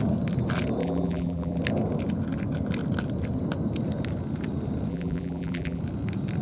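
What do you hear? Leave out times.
Three cats eating from trays: many small sharp clicks and crunches of chewing, irregular, over a steady low rumble.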